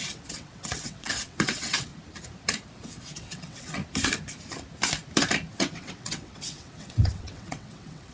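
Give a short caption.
A deck of oracle cards shuffled by hand, the cards sliding and snapping from one hand into the other in quick runs of soft clicks with short pauses between runs.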